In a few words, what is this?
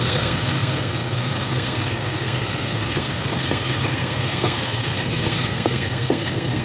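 frying food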